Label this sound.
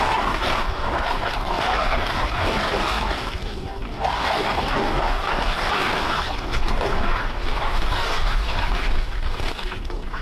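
water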